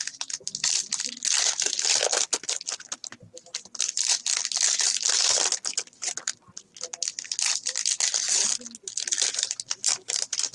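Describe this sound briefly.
Foil wrappers of Bowman Chrome baseball card packs being torn open and crinkled by hand.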